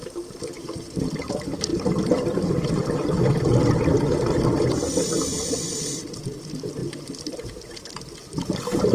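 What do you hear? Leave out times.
Scuba diver breathing through a regulator underwater.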